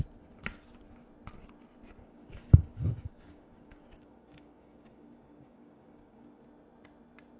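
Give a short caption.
Light, irregular clicks, taps and short scrapes of small hard objects being handled, with a few dull knocks.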